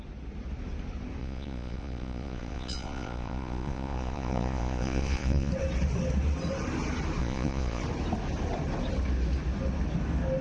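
MTR Light Rail vehicle passing close at low speed, its wheels rumbling on the track, louder from about four seconds in, with brief thin whines from the wheels. A single short ringing strike about three seconds in.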